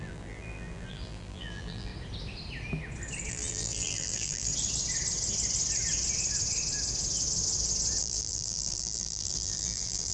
Common grasshopper warbler singing
common grasshopper warbler bird making continuous machine kind of sounds
bird, singing, sound